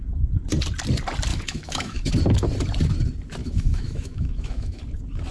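Low wind rumble on the microphone, with a flurry of clicks, knocks and rustles from about half a second in to three seconds in as a rod and a small, just-landed fish are handled on a sit-on fishing kayak.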